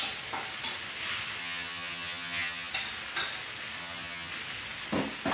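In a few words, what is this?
cooking pan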